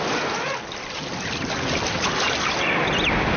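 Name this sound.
surf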